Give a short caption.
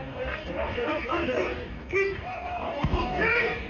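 Men's voices calling out and chattering across a five-a-side football pitch.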